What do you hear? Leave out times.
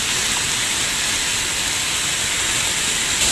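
Raw chicken pieces, chopped tomato and onion sizzling in hot ghee in a frying pan, a steady hiss.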